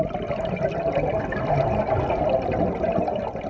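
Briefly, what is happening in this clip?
Scuba regulator breathing underwater.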